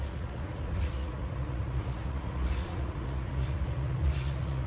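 Cabin sound of a 2000 Neoplan AN440A transit bus cruising at speed: a steady low engine drone under road and wind noise. A few short knocks and rattles come through, the loudest about three and a half seconds in.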